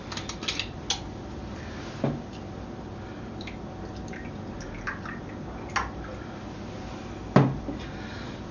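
A glass bottle and a small glass being handled on a table: scattered light clinks and knocks, with liquid poured from the bottle into the glass. A louder knock comes near the end.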